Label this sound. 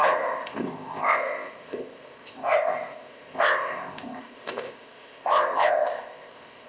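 dog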